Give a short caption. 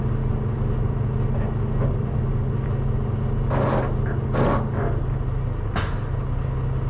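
Semi-truck's diesel engine idling steadily.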